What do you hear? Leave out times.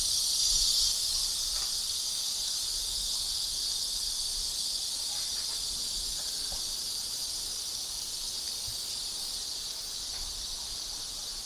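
Steady chorus of summer insects: a continuous high buzzing that swells and fades slightly.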